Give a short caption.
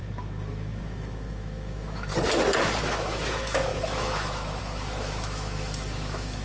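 New Holland mini excavator's diesel engine running steadily while its bucket works a beaver dam of sticks and mud. Repeated loud knocks and cracks of the bucket and branches come in clusters, with stream water running over the dam.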